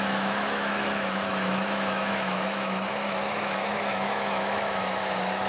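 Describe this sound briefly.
International 666 pulling tractor's diesel engine at full throttle under heavy load as it drags a weight-transfer sled, a loud steady drone held near one pitch.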